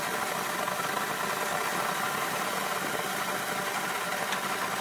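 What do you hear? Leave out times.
Variovac Optimus thermoforming packaging machine running with a steady mechanical hum.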